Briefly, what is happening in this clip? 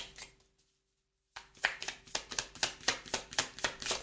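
A deck of oracle cards shuffled by hand.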